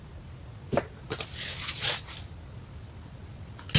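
Hands handling and setting down a painted canvas on the work table: a light knock about a second in, then a second or so of rustling scrape, and a single sharp click near the end.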